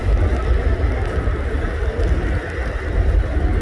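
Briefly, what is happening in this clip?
Gulfstream G550 business jet's twin rear-mounted turbofans running at takeoff thrust as it rolls down the runway: a steady jet roar over a deep rumble.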